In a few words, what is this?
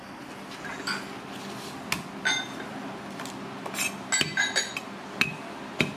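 tap water, cleaver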